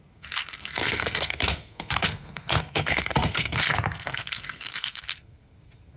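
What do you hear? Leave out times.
Small clear plastic storage pods clattering and clicking against each other and the organizer tray as a strip of them is pulled out and handled, with the small charms inside rattling.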